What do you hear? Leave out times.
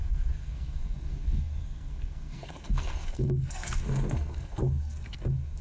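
Low, uneven rumble of wind and water around a bass boat.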